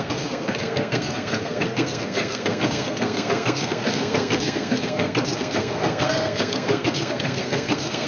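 Multi-track high-speed ketchup and mayonnaise pouch packing machine running at production speed: a steady mechanical clatter with sharp clicks recurring through it.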